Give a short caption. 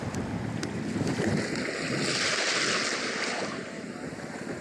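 Sea waves washing against a rock-built jetty, a steady wash that surges into louder hissing swells several times, with gusty wind on the microphone.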